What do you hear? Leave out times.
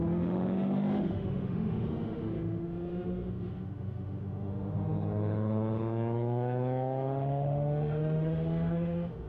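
Cars accelerating past on a circuit, engine pitch climbing and dropping with the gear changes.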